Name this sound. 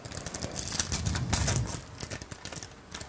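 card pack wrapper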